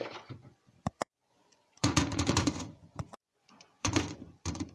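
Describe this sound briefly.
Knife cutting bottle gourd on a plastic chopping board: a string of irregular cuts, scrapes and knocks, some heavier thuds.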